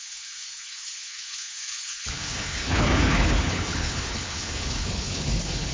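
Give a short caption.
Steady hiss of air noise fading in.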